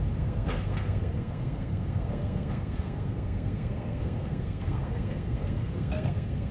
neoscenes: minutes silence for NZ miners